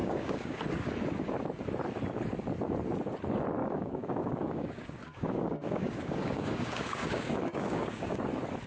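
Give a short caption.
Strong wind buffeting the microphone, mixed with the rush of water from the bow wave of a large submarine running on the surface.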